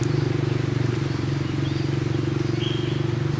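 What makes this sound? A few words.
engine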